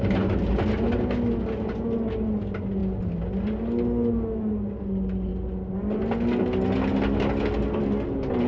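Rally car engine heard from inside the cabin on a gravel stage, with gravel clattering against the car. The engine note wavers and falls, goes quieter around the middle as the driver lifts off for a chicane, then climbs again under throttle, with a gear change near the end.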